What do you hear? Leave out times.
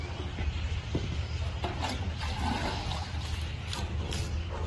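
Water splashing and trickling as a cow's hindquarters are washed down with lukewarm water from a jug, with a few short knocks of handling, over a steady low hum.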